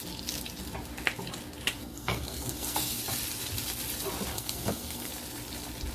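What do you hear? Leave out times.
Eggs frying in a small black skillet on a gas burner.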